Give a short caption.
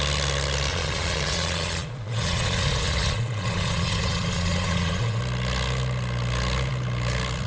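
Antique Farmall M tractor's four-cylinder engine running steadily at idle while hooked to a pulling sled.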